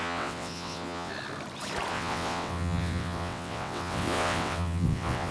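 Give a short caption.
Wind buffeting the microphone in irregular low gusts, with small waves lapping on a sandy shore.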